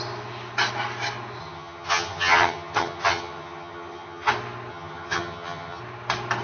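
Microwave oven running with a steady low hum, over which come about a dozen irregular sharp clicks and scrapes.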